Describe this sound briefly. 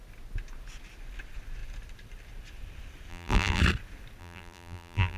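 Low wind rumble on a tiller-mounted action camera's microphone aboard a small sailboat, with handling knocks from the tiller and its extension.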